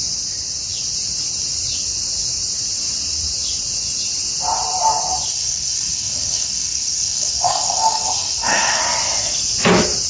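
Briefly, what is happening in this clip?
Steady high-pitched chirring of insects.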